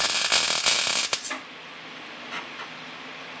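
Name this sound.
welder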